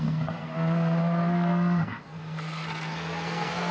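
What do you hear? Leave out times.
Škoda Fabia Rally2 Evo rally car's turbocharged 1.6-litre four-cylinder engine driven flat out past the roadside in several passes, one after another. The engine note rises and drops repeatedly through quick gear shifts and lifts for corners.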